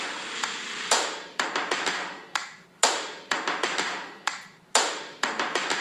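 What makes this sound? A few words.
tapping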